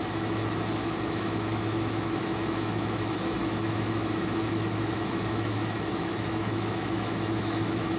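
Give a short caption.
Boeing 747-400 cabin noise on the ground.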